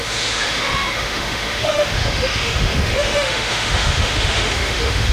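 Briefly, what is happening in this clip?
Vehicle engine running steadily.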